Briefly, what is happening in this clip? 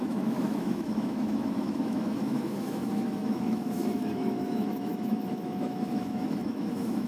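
Steady engine and road noise heard from inside a moving car.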